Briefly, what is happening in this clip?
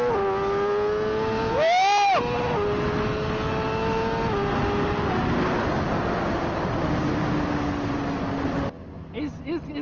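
Suzuki GSX-R1000 inline-four engine heard from on the bike under a rush of wind.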